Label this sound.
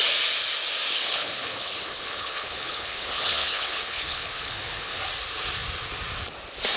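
sizzling oil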